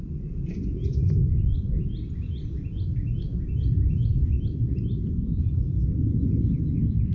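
A bird singing a quick run of about ten repeated chirping notes, starting about a second in, with a few scattered chirps around it, over a louder low rumble of outdoor noise.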